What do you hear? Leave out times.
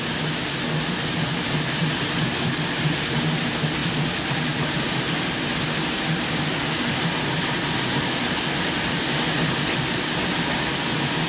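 Running machinery of a polypropylene staple fibre production line: a steady, loud industrial hum with several low tones under a continuous hiss.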